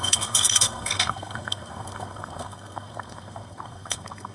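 Creamy mushroom sauce in a hot pan: a few light clinks of a glass measuring cup and utensil against the pan in the first second or so, then scattered soft pops and crackles as the sauce starts to bubble.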